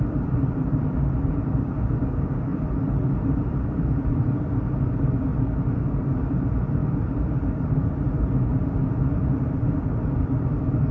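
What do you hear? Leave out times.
Steady low hum of indoor air-moving equipment running.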